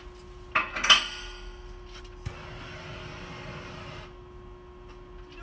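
A plastic bucket clattering as it is handled and set down, a sharp click, then oxygen-propane gas hissing for about two seconds before it stops, leaving a faint steady hum.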